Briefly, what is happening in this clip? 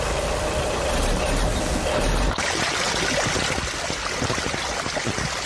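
Steady engine running sound, like a truck engine idling, with a constant mid-pitched hum.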